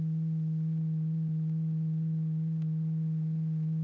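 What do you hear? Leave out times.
Steady low pure tone with faint overtones: the audible sound vibrating the membrane that drives the lycopodium powder into its circulating flow pattern.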